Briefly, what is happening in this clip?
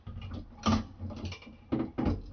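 Irregular knocks and clunks of hands and metal parts in an aluminium underfloor battery box as a heavy LFP battery pack in its steel clamp frame is fitted into place.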